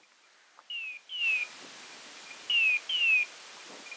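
Hunting dog's beeper collar sounding pairs of short falling beeps, three pairs about every two seconds, which mark where the dog is in the thick scrub.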